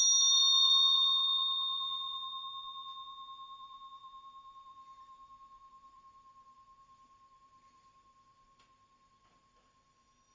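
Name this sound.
bell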